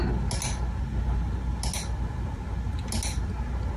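Three faint groups of sharp computer clicks, some doubled, about a second and a quarter apart, as pages are clicked through on a laptop, over near silence.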